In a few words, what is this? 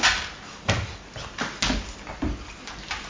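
dog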